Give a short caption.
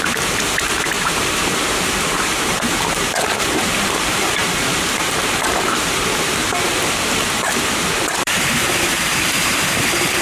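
Steady rushing of a waterfall.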